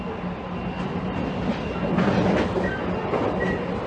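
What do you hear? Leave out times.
Inside a JR Kyushu 813 series electric train's motor car, Toshiba GTO-VVVF controlled, running at a steady speed: a steady hum holding its pitch. The wheels clack over rail joints.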